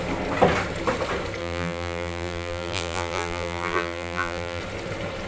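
Cauliflower curry simmering and sizzling in an open aluminium pressure cooker, a steady soft hiss broken by a few light clicks and taps.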